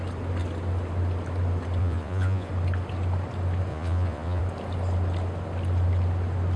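Waterfront night ambience across a bay: a low rumble that swells and fades every half second or so, with faint scattered ticks over a soft hiss.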